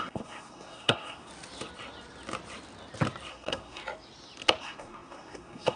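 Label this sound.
knife chopping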